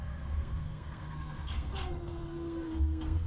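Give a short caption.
Riding inside a moving city bus: a steady low rumble from the engine and road, with whining tones that slide down in pitch, and a few short rattles.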